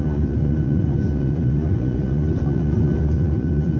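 Steady cabin noise inside a Boeing 737-800 on approach: the deep rushing roar of its CFM56-7B turbofans and the airflow, with a faint steady whine over it.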